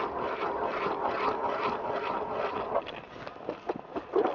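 Hand ice auger drilling the first hole through lake ice: the blades cutting with a steady grinding rasp that pulses about three times a second with the turns. It stops about three seconds in, and a few knocks follow near the end.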